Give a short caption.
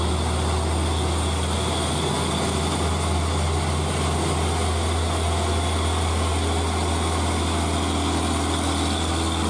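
Loaded Hino 500 dump truck's diesel engine labouring steadily under load as the truck crawls up a steep climb.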